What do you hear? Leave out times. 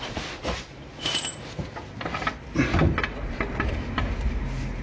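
Irregular metallic clinks and knocks of a wrench and bolts against the front suspension parts while the bolts are fitted and tightened.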